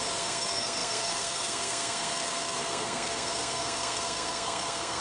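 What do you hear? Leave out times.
Stick vacuum cleaner running steadily as it sucks cat litter granules off a wood floor: an even rush of air with a steady high whine from the motor.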